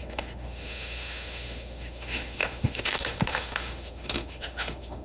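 A small drink-mix packet torn open, then its paper crinkling and crackling in the fingers as the powder is shaken out. The sound is faint.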